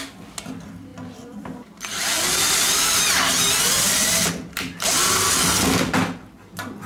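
Cordless drill boring new screw holes into a shower door's bottom frame rail, beside screw holes that have stripped. It runs in two bursts: a long one starting about two seconds in, its motor pitch dipping and rising, then a shorter one about a second later.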